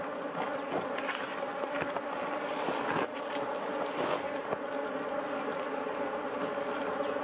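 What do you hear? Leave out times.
Honeybees buzzing steadily around an opened hive frame, with scattered faint clicks of a knife cutting wax comb off the frame.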